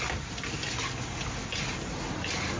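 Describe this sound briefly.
Metal spatula and wooden spoon scraping and knocking against a large wok as fried banana rolls are tossed in caramel syrup, in several irregular strokes over a steady low hum.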